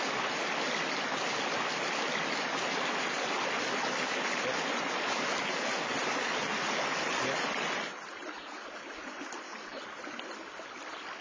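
Water of a small river running steadily over its bed, a dense even rush. About seven and a half seconds in it drops suddenly to a quieter, steadier flow.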